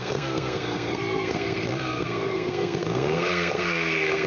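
Trials motorcycle engine running at a steady idle, then revved up and let back down about three seconds in, and rising again near the end.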